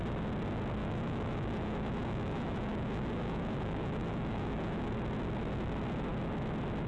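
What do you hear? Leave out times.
Helicopter engine and main rotor running in level flight, heard from inside the cabin: a loud, steady drone with a low hum running through it.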